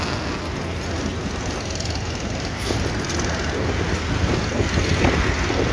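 Wind buffeting the microphone over a steady low rumble of city traffic, the gusts growing stronger in the second half.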